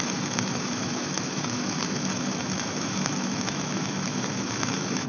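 Freshly built 30-gauge kanthal coil on an AGA T2 Genesis-style atomizer, fired by a Provari at 4.6 volts, sizzling and crackling steadily as it boils e-liquid off a saturated stainless-steel mesh wick. It cuts off suddenly about five seconds in. The even sizzle is the sign of a wet wick and a coil running without hot spots.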